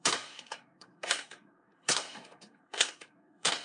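Nerf Dual Strike spring blaster being primed and test-fired with Elite darts: a series of sharp plastic snaps and clicks, about five loud ones with softer clicks between.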